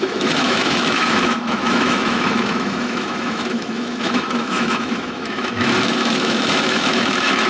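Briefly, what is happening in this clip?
Drill press running at about 3000 rpm, a steel washer on the spinning shaft pressed down and grinding against a steel bar: metal rubbing on metal under load, a steady hum with harsher scraping that flares up and fades several times. The friction heats the washer red hot for a friction weld.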